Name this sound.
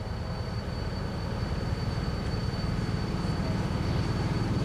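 diesel locomotive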